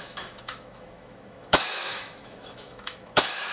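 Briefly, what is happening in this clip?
Umarex Glock 19 non-blowback .177 CO2 BB pistol firing about twenty shots, each a sharp pop that trails off briefly.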